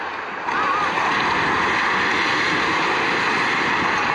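Multi-storey concrete building collapsing during demolition: a sudden, steady rushing noise of falling concrete and rubble begins about a second in.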